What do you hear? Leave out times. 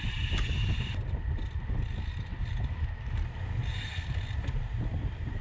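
Wind buffeting the microphone while riding a bicycle, a dense steady low rumble with road noise.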